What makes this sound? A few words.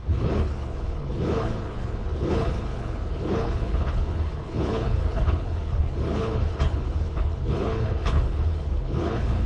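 car exhaust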